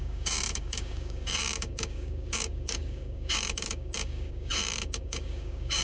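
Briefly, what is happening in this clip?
Latched car seat belt buckle creaking and clicking irregularly, over and over, over a steady low hum in the cabin: the unwanted buckle noise the owner is showing as a fault.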